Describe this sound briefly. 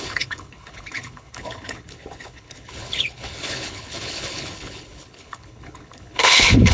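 Budgerigars in an aviary: scattered short chirps and a brief burst of chatter, among light clicks and wing flutters.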